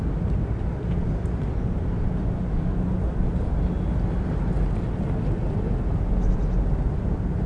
Bord du lac d'Aix les Bains, Tresserve, France - Plage du Lido
Le temps est gris, au bord du chemin lacustre réservé aux piétons et cyclistes près de la plage du Lido, bruit de la ventilation du restaurant bar, quelques baigneurs, les passants et la circulation sur la route voisine.